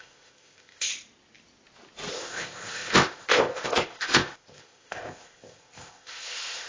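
A large cardboard box being cut open along its packing-tape seam, with a click and then a run of scraping, tearing strokes. Near the end, a steady rustle as the cardboard flaps are pulled apart.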